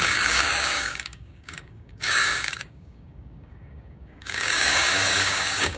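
Cordless electric ratchet spinning a brake caliper bolt in three runs, a long one, a short one and a longer one, while the new caliper is being bolted on.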